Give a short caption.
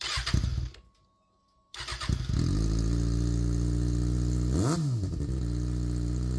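2019 Kawasaki ZX-6R inline-four engine started and run with its stock exhaust silencer removed. A first brief crank does not catch.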